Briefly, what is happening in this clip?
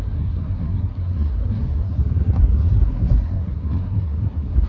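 Cabin noise of a Hyundai HB20 1.6 automatic creeping through city traffic on a wet road: a steady low rumble of engine and tyres.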